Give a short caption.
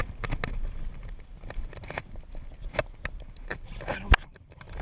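Handling noise: rubbing, rustling and irregular knocks of a hand and clothing against the camera close to its microphone as it is moved and tilted.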